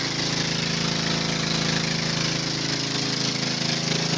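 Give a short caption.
Pressure washer running steadily, with its spinning surface cleaner attachment spraying water onto concrete. A steady motor drone lies under a loud, high water-spray hiss.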